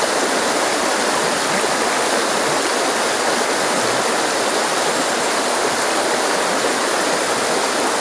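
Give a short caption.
Steady rushing of flowing river water.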